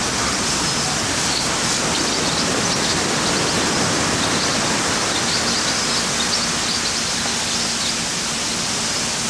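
Steady outdoor background hiss on an open golf course, with a few faint high chirps scattered through it. Near the end, a single short click of a putter striking a golf ball.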